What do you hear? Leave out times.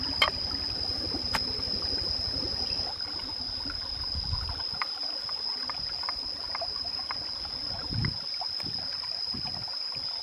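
Stream running over rocks, with a steady high-pitched insect drone above it and a few sharp knocks.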